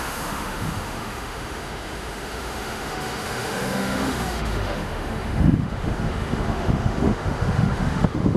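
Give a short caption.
Cars and a truck drive slowly past one after another with their engines running.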